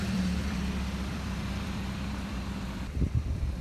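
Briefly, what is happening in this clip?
Kia Sportage SUV engine idling steadily.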